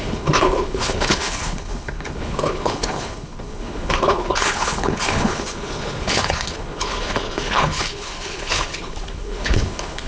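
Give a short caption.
Hard, sun-dried jolpai (Ceylon olives) dropped by the handful into a steel plate, knocking and clattering against the metal in irregular bursts, some with a brief metallic ring.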